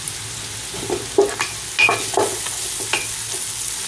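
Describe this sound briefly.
Onion and carrot base frying in oil in a pot, a steady sizzle as it browns.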